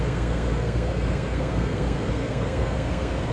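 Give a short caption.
Steady low mechanical hum of automatic car wash machinery, heard from inside a car as it rolls slowly into the wash bay.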